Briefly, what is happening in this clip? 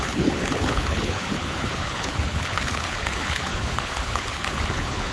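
Heavy rain falling steadily: a dense, even hiss with scattered sharp ticks of individual drops striking nearby surfaces.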